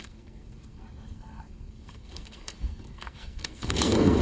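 Scattered light clicks and knocks, then a loud scraping rustle for just under a second about three and a half seconds in.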